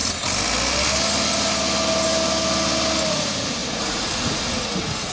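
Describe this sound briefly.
Massey Ferguson 385 tractor's diesel engine revving hard under load, pulling a trolley whose tractor is dug into soft sand.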